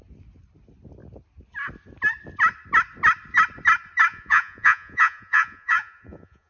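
Turkey friction pot call with a crystal-over-slate surface in an antique wormy chestnut pot, run with a striker in a steady string of about a dozen yelps, about three a second. Faint low scratching and handling sound come before and between the notes.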